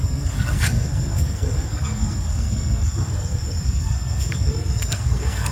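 Insects droning in two steady high tones over a low rumble, with a few faint clicks.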